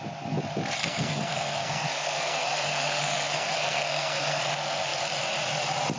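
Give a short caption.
Electric sheep shears running steadily, the handpiece's comb and cutter clipping wool from a sheep's belly.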